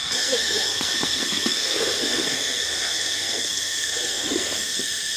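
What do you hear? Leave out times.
Steady chorus of insects, several high buzzing tones held throughout, with faint scattered ticks and scrapes as a knife cuts into the roasted skin of a spit-roasted duck.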